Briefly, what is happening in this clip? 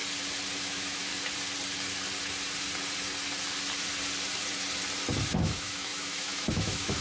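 Sliced cabbage, carrots and green beans sizzling steadily as they fry in a non-stick pan.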